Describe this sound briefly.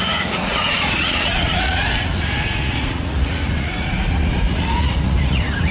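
Electric whine of a 1/5-scale MCD XR5 RC car's 20S SSS 230KV brushless motor, gliding up and down in pitch again and again as the car accelerates and slows, over a steady low rumble.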